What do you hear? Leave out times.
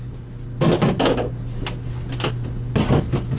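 Hammer knocking the old shaft seal out of a pool pump's seal plate.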